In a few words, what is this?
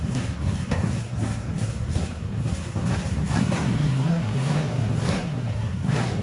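small engine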